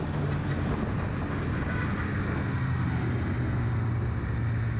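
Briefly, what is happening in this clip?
Snowmobile engine running along a trail with rushing noise.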